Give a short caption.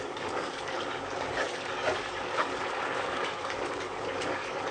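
Fish pieces simmering and bubbling in a cornstarch-thickened soy sauce in a frying pan, stirred with a slotted spatula that scrapes and taps against the pan now and then.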